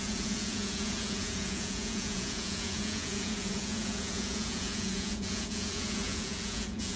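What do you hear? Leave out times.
Air-fed paint spray gun hissing steadily as pink paint is laid onto a VW Beetle's body, over a steady low hum.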